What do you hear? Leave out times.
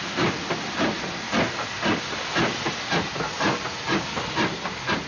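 Steam locomotive pulling away.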